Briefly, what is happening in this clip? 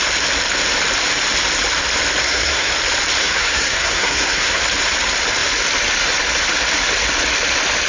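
Flowing water rushing steadily and evenly, with no breaks.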